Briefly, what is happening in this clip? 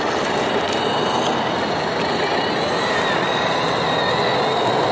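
Shallow meltwater stream rushing, with the whine of RC crawler trucks' electric motors and drivetrains and their tyres splashing through the water.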